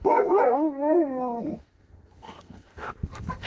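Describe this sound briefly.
A husky-type dog 'talking'.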